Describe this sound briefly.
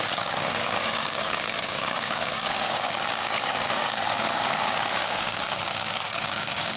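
Two Top Fuel dragsters' supercharged nitromethane V8 engines running at the starting line, a loud, steady din.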